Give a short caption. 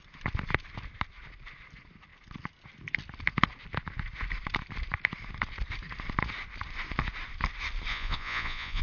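Wind buffeting a camera mounted on a horse's tack, with a rapid, irregular string of knocks and rattles as the horse moves under the rider.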